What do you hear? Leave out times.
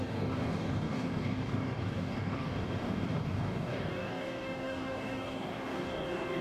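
John Deere combine running: a steady machinery rumble with shelled corn pouring into the grain tank.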